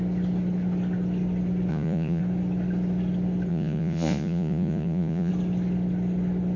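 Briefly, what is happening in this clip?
Aquarium pump running with a steady hum, over water trickling and pouring through the tank's circulation.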